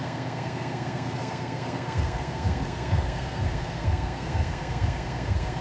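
Yamaha Bear Tracker 250's single-cylinder four-stroke engine running steadily, freshly started after a carburettor rebuild. About one and a half seconds in, a low rhythmic pulsing sets in at roughly two beats a second.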